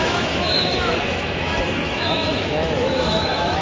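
Busy wrestling-tournament hall ambience: many overlapping distant voices echoing in a large hall, with a few scattered thuds.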